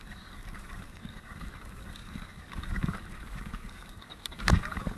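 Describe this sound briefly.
Mountain bike descending a rough dirt and stone trail: tyres rumbling over the ground and the bike rattling.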